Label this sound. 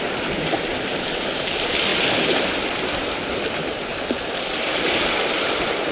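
sea waves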